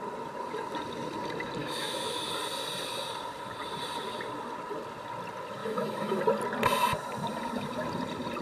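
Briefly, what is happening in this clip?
Scuba regulator underwater.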